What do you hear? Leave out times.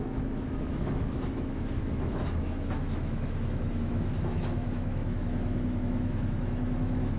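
Tractor engine running with a steady low drone while riding on the tractor down a rough gravel track, with knocks and rattles from the canopy frame and trailer.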